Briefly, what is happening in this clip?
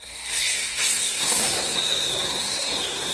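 Cordless drill boring a hole through a timber wall top plate.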